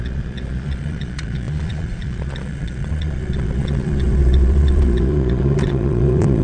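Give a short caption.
Car interior noise while driving.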